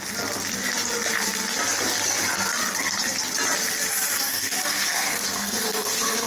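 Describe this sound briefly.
Small whole fish shallow-frying in oil in a metal kadai, sizzling steadily. Now and then there is a sharp knock or scrape against the pan.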